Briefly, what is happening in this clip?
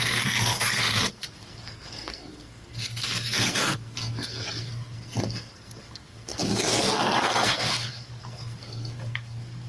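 A blade slicing through thick cowhide, the leather rasping and tearing as a thin lace strip is cut free.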